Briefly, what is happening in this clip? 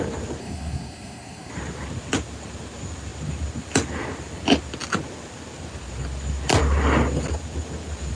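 Seam ripper cutting the stitches of a suit jacket's sleeve lining.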